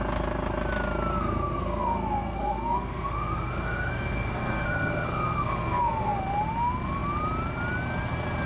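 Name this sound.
siren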